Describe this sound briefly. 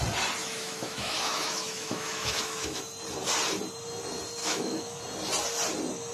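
Numatic Henry vacuum cleaner running with a steady motor whine and suction hiss, with frequent irregular knocks and clicks as its metal wand is moved about.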